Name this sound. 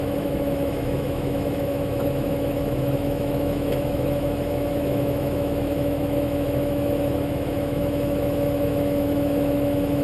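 jeep engine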